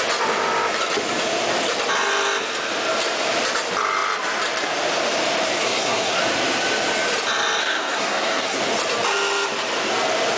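Multihead weigher running with whole beetroots: a steady machine hum with a held tone, and irregular bursts of clatter as the beets knock through the feed pans and hoppers.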